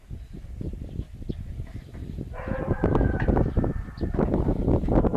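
One long animal call lasting about a second and a half, starting about two and a half seconds in, over clatter and a low rumble.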